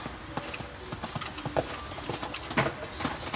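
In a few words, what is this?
horse hooves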